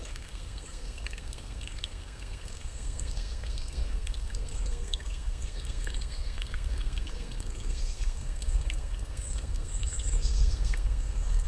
waldberg, forest, small stream
Inside the valley of a broadleaf forest. The sound of a small stream flowing slowly across stones. Around many birds tweeting vividly some wind movements in he trees and a screech owl howling nearby.
Luxembourg, September 2011